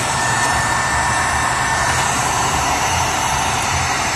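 Handheld Drill Master heat gun running steadily, its fan blowing hot air onto vinyl lettering: an even rush of air over a low motor hum.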